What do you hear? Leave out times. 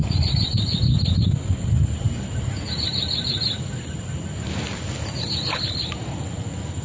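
Insects calling: a steady high-pitched whine.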